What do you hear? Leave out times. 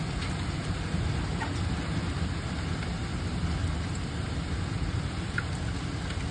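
Heavy rain mixed with hail pouring down steadily, with scattered sharper ticks of hailstones striking hard surfaces.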